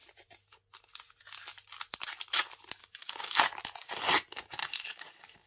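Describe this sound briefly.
A Topps Match Attax trading-card pack's plastic foil wrapper being torn open and crinkled by hand.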